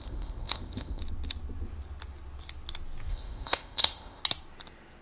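Palette knife spreading gritty Snowfall grit paste along the edges of a cardboard tag: irregular small scrapes and clicks.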